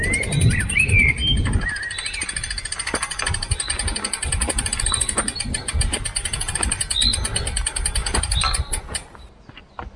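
Small birds chirping in spring woodland over a low rumble on the microphone, with scattered light clicks and a faint fast high ticking; the sound drops away near the end.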